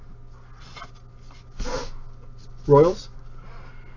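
Trading cards handled by gloved hands, with one short scraping rustle of card against card about halfway through. A brief voice sound follows near the end, over a steady low hum.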